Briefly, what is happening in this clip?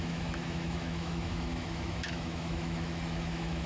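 Steady low hum, with a few sharp clicks as a plastic zip tie is tightened around the wiring harness and its tail is snipped off with diagonal cutters.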